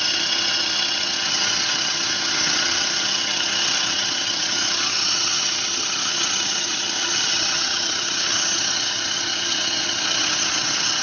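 Xiaomi Mi portable battery-powered electric air compressor running steadily as it pumps up a car tyre, with a continuous buzzing drone.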